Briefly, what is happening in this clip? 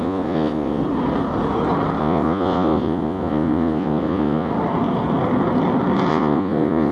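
A slow convoy of Nissan Patrol police SUVs drives past, with a steady noise of engines and tyres on the road.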